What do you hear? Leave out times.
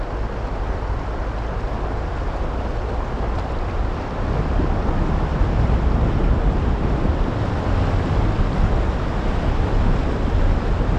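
Subaru Crosstrek driving over a gravel riverbed beside a fast-flowing stream.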